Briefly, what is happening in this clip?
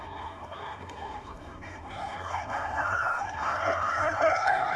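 A large flock of native chickens clucking and calling over one another, with roosters crowing several times.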